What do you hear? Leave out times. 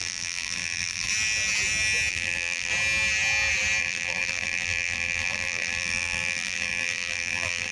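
Small electric pet hair clipper buzzing steadily as it runs.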